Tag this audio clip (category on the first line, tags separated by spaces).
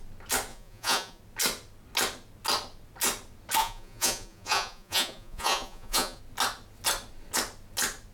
Sound effects > Human sounds and actions
individual FR-AV2 person experimental Alien original applause solo-crowd XY single Tascam NT5 indoor Rode weird alternate